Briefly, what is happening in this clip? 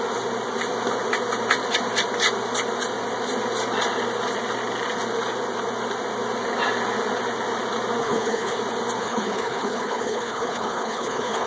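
Honey bees buzzing steadily around opened hive comb.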